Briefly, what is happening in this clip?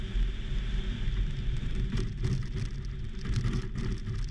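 Light aircraft engine and propeller running steadily, heard from inside the cockpit of a homebuilt Volksplane VP-2 on skis.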